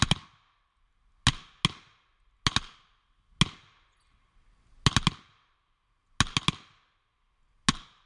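Revolver shots on an outdoor range: about ten loud, sharp reports in an irregular series, several coming in quick pairs or triples, each with a brief echoing tail.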